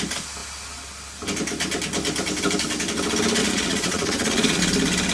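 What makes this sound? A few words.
model steam engine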